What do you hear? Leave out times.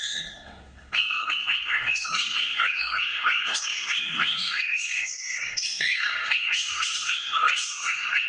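A cockatiel and a budgie singing together: long runs of fast, repeated chirps.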